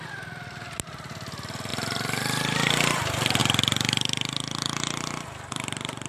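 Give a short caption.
Small motorcycle engine running as the bike rides past close by.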